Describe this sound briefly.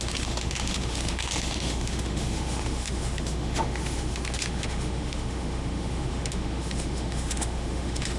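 A steady low engine hum under a run of small clicks, scrapes and crinkles from a spoon, a glass French press and a coffee bag being handled.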